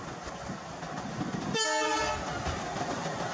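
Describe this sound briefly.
Indian Railways diesel-hauled passenger trains passing at close range.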